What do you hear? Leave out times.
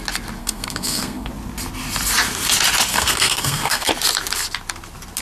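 Origami paper being folded and creased by hand.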